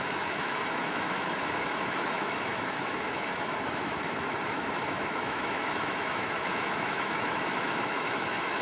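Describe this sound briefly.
Steady rain, an even hiss that does not let up, with a faint steady hum underneath.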